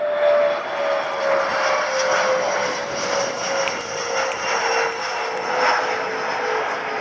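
Airbus A320 jet climbing away overhead on a go-around, its engines at high thrust: a steady rushing jet noise with a clear tone that slowly falls in pitch as the aircraft moves away.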